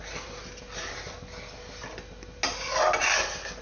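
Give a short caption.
Flat metal spatula scraping and stirring in a metal kadhai, working the lumps out of milk thickened with milk powder.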